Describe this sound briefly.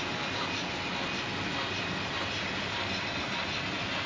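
Märklin model freight train running on metal track.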